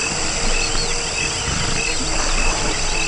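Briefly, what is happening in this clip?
Hippos calling several times at intervals, deep sweeping grunts, over a steady, evenly pulsing high night chorus.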